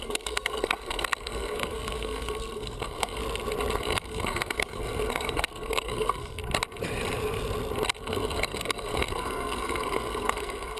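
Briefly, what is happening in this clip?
Mountain bike running fast downhill on a dirt trail: a constant rush of tyres on dirt and wind on the microphone, with a steady stream of rattles and knocks from the bike over rough ground.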